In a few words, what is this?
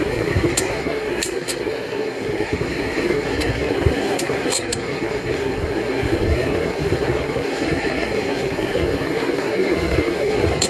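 wrench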